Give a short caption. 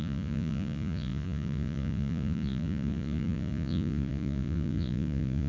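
A steady low mechanical hum.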